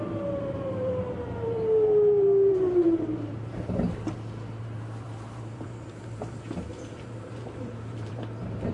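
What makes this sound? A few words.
train inverter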